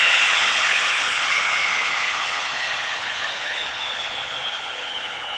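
Jet engines of a Cessna Citation business jet running at taxi power: a steady high whine over a rush of noise, its pitch sliding slowly down as the level eases off.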